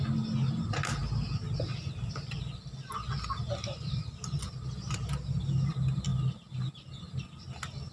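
Kitchen knife cutting open and scraping a raw fish on a plastic cutting board: scattered small clicks and scrapes, with one sharper click about a second in. A low steady hum runs underneath and drops away about six seconds in.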